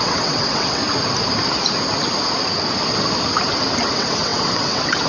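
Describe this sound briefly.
Mountain stream flowing steadily, with insects keeping up a steady high-pitched drone over it and a few faint ticks.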